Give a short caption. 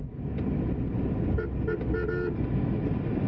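Steady engine and road noise heard from inside a moving car.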